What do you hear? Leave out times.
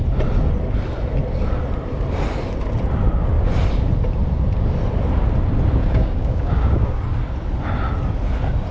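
Riding a bicycle through city traffic.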